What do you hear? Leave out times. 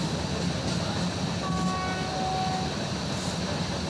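Howrah–Malda Town Intercity Express passenger train running along the track, with a steady rumble and rail noise.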